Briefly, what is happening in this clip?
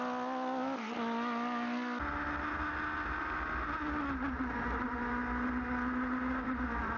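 Formula 3 single-seater race car at full throttle up a hill-climb course. The engine note climbs and drops again and again as it revs out and changes gear.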